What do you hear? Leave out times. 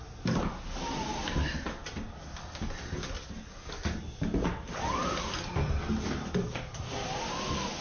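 Drywall flat box on its extension handle scraping joint compound along a wall joint: a steady rasping noise broken by frequent clicks and knocks from the box and handle.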